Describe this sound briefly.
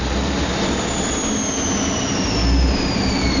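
Supercharged Corvette ZR1 coasting down on a chassis dyno after a pull: a high whine falling steadily in pitch as the engine, rear wheel and roller slow, over a low engine rumble.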